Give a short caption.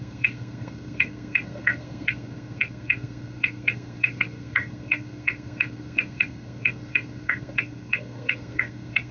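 A small animal chirping.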